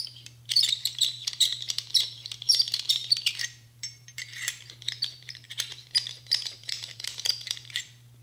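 CAT M-4 tool scraping carbon fouling out of the inside of an AR-15 bolt carrier: rapid, scratchy metal-on-metal strokes that pause briefly about halfway through and stop near the end.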